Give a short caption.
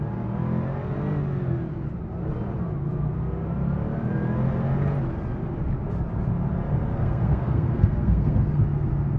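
Porsche 993 GT2's air-cooled twin-turbo flat-six heard from inside the cabin, pulling hard under acceleration: its pitch rises again and again and drops back at each gear change, over steady road noise.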